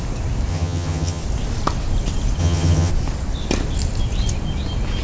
Manning Rd SW, Marietta, GA 30060 Marietta, GA, USA - Laurel Park - Tennis Lesson
A lesson in one of the tennis courts of Laurel Park. The recording was taken from a distance on a bench. Other sounds not related to the lesson can be heard from the surrounding area, such as from traffic, birds, and other sources that are more difficult to identify.
[Tascam Dr-100mkiii & Primo EM272 omni mics)